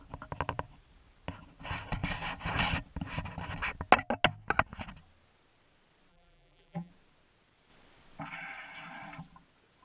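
Handling noise as a camera is moved and set down on a bathroom counter: rustling with a run of knocks and clicks. Later a single click and about a second of rough rustling noise.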